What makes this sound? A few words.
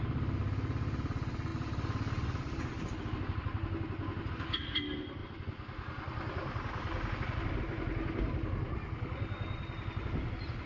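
motorcycle engine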